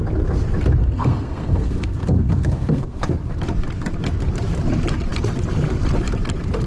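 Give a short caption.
Steady low rumble and wash of wind and water around a small fishing boat at sea, with scattered light knocks.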